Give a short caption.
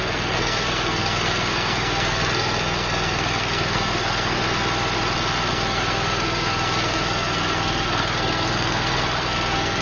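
Onan 5500-watt RV generator starting on its newly fitted carburetor.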